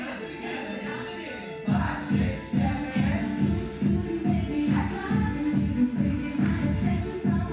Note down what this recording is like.
Recorded in The Queens Room on board the Queen Mary 2 while crossing The North Atlantic bound for New York. Recorded with a Mix Pre 3 using 2 Beyer lavaliers.